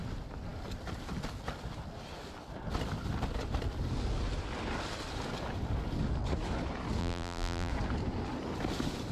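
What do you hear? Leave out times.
Wind buffeting the camera microphone over the rolling noise of a Polygon Siskiu T7 mountain bike being ridden along a dirt trail.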